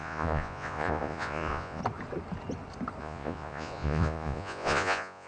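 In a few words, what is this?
kayak paddle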